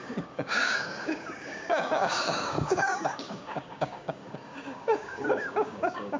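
People laughing hard, in uneven bursts of short chuckles and breathy laughs.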